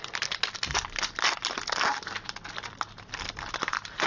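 Foil wrapper of a Pokémon trading card booster pack being torn open and crinkled by hand, a dense run of crackles and rustles.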